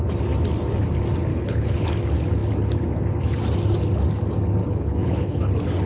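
A boat engine running steadily out of view: a constant low rumble with a faint steady hum over it.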